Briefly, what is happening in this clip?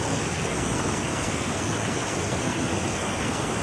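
Corn grinding machine running under load, milling corn kernels: a loud, steady rushing noise.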